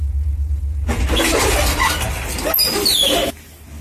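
A 1989 KMZ passenger lift car runs with a steady low hum. From about a second in comes a rattling clatter with high squeals as the lift stops at a floor and its sliding doors open. Everything cuts off suddenly about three and a half seconds in.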